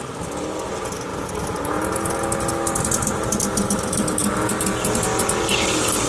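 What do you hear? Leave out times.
Drag-racing car engine running and growing steadily louder.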